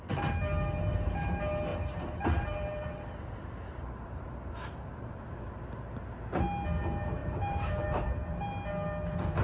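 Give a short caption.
An E231-1000 series electric train running on long welded rail, heard from the driver's cab as a steady rumble of wheels and motors. The rail has recently been re-ground and resounds.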